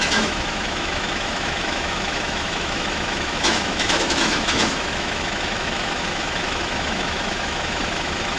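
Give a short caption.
Nissan NT400 truck's engine idling steadily.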